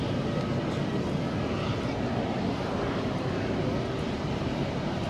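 Airbus A350-900's Rolls-Royce Trent XWB turbofan engines running steadily at taxi power while the airliner turns on the taxiway.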